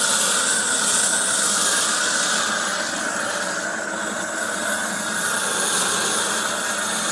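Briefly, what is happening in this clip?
Handheld gas cooking torch burning at full flame with a steady rushing hiss, its flame played along a wooden axe handle to fire-treat it.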